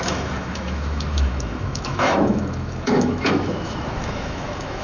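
Handling of a street sweeper's steel hopper and its fittings: a short scrape or rush, then two sharp metal knocks about a third of a second apart.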